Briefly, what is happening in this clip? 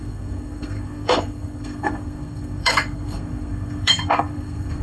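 Ceramic plates and small dishes being set down on a wooden tray: about half a dozen scattered clinks and knocks.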